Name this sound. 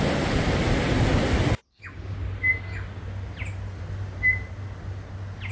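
river rapids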